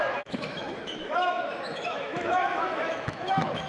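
Live basketball game sound: a ball bouncing on a hardwood court amid the crowd noise of an indoor arena, with a momentary dropout just under half a second in.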